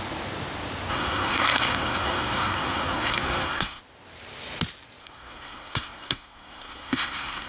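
Hatchet chopping down on a small piece held upright against a log: four sharp knocks, the last two close together, with some rustling handling noise before and after.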